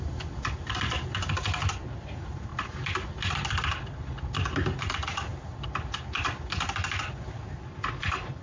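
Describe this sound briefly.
Typing on a computer keyboard: quick runs of key clicks with a couple of short pauses, over a low steady hum.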